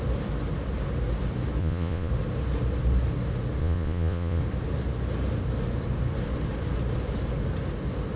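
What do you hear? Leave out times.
Steady low rumble of background noise, like distant city traffic, with no distinct events.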